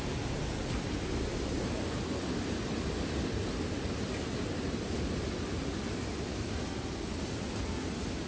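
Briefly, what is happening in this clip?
The Rhine Falls, a large river waterfall heard at close range: a loud, steady rush of falling and churning white water.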